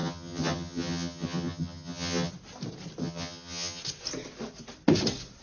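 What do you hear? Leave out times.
Cardboard box and its white packing being rustled and pulled about while unpacking.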